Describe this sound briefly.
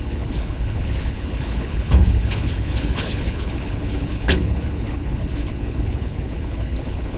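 Steady low rumble inside a diesel locomotive's cab.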